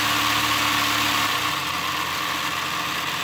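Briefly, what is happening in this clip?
A LEGO electric motor driving a LEGO model engine's crankshaft and 2x2 pistons, running with a steady mechanical hum.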